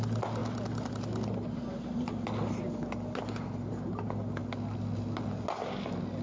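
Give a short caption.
Baseballs smacking into leather gloves as pitchers play catch: sharp pops at irregular intervals.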